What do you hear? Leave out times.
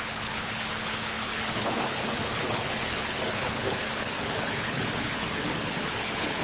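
Steady rain falling on wet pavement, with a steady low hum underneath.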